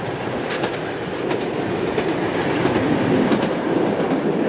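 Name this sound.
rumble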